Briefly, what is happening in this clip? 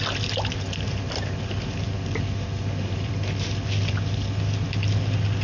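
African elephant drinking at a waterhole.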